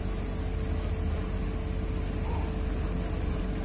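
Eggs and potatoes boiling hard in water in a steel pot: a steady boil with a low rumble.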